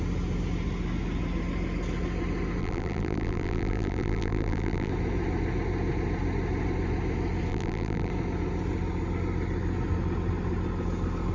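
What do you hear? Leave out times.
Belarus 2011 utility tractor's diesel engine idling steadily.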